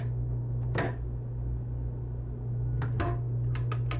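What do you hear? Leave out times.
Yacht cabin storage doors worked by their metal push-button latches: several sharp clicks and knocks.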